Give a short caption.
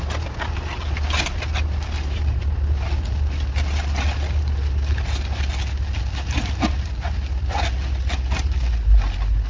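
Black plastic trash bags rustling and crinkling, with irregular knocks and scrapes of old roofing scraps being handled and pushed into them, over a steady low rumble.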